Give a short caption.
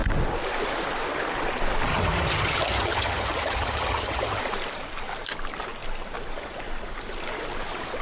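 Small waves lapping and sloshing against shoreline rocks, with wind rumbling on the microphone and scattered sharp clicks from handling the rod and spinning reel.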